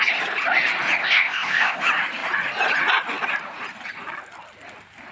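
A large troop of rhesus macaques squealing and calling over one another as they crowd in to be fed, a dense jumble of short shrill calls that is loudest in the first three seconds and thins out toward the end.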